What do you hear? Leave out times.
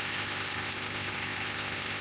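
Small wooden boat's engine running steadily under way, a constant low drone over water and wind noise.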